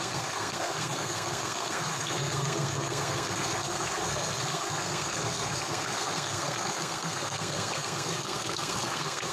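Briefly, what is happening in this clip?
Chepa shutki and vegetable curry simmering in a pot on a gas stove: a steady bubbling hiss.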